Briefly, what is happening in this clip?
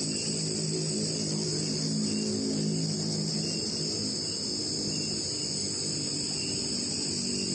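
An engine running steadily.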